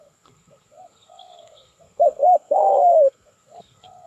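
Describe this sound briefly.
Spotted dove cooing.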